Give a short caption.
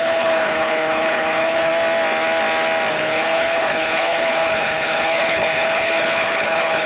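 Two-stroke gas chainsaw at full throttle, cutting through the hewn logs of a log cabin wall.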